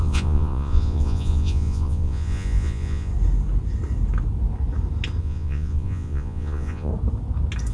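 A person biting into and chewing a marinara-soaked breaded chicken sandwich: soft, wet chewing with small scattered mouth clicks over a steady low hum.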